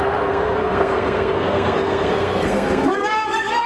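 Loud live concert sound in a crowded hall, overloaded and smeared by the camera's microphone, with one steady tone running through it. About three seconds in, it cuts to a single held high note with a clear pitch from the stage.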